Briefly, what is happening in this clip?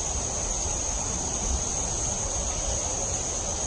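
Steady high-pitched insect chorus, with two short rising chirps.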